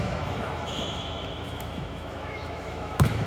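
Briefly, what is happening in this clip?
Indoor volleyball play in a large, echoing gym: players' voices calling and chatting, with scattered sharp thuds of the ball being struck and hitting the hardwood floor.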